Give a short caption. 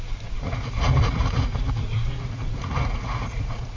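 Wind buffeting the camera microphone as a rumble that rises and falls, with a few brief rustles and knocks from handling the fishing rod and baitcasting reel.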